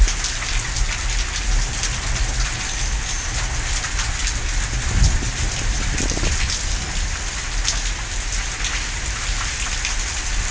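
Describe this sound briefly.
Steady rain falling during a thunderstorm, a continuous hiss with many separate drop hits close by.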